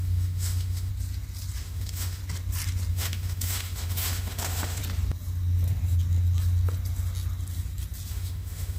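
Irregular rustling and light clicks from something being handled, over a steady low rumble.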